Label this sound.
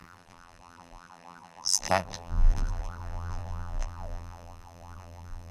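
car engine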